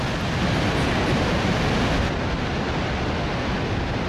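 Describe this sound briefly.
Steady rush of water pouring over Niagara Falls, mixed with wind buffeting the microphone.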